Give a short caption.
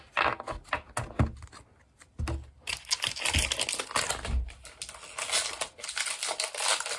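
The wrapper of a Topps baseball card pack crinkling and being torn open, with a few sharp taps and bursts of rustling.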